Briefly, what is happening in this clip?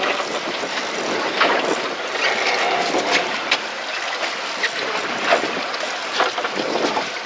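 Wind and sea noise on a small fishing boat, with scattered sharp knocks.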